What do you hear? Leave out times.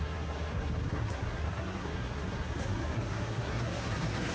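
Steady rumble of road traffic.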